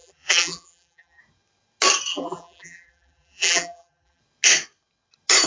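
Metal wire stems of a wire photo holder being snipped through with combination pliers: five sharp snaps about a second apart, the one near the middle trailing off in a brief rattle.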